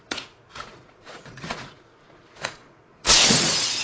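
Unboxing handling noise: a few short taps and rustles of cardboard and paper packaging, then about three seconds in a loud crinkling of a clear plastic bag that fades over about a second.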